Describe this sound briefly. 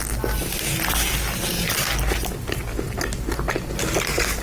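Close-up eating sounds from a toasted Subway sandwich: repeated bites with crunching and chewing, made up of many irregular sharp clicks with a few longer noisy bursts.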